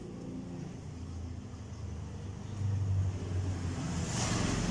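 A motor vehicle's engine rumbling low, growing louder about three seconds in, with a brief rustle of cloth near the end.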